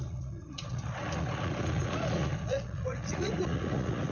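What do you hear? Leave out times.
A Mahindra Major jeep's 2.5-litre four-cylinder diesel engine pulling the jeep along a road, heard from inside the cabin with road and wind noise.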